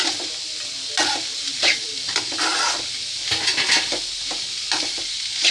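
Metal spoon scraping and stirring sliced onions and green chillies in a metal kadai, in irregular scrapes a few a second, over a soft sizzle of the onions frying in oil as they are sautéed.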